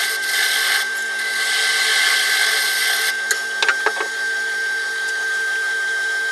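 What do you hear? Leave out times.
Wood lathe running with a steady whine while a small homemade turning tool, re-ground from a worn 3/8-inch gouge, cuts a spindle of pallet wood in several hissing passes.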